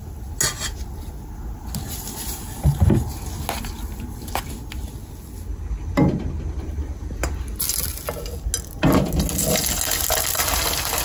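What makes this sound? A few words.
plastic bag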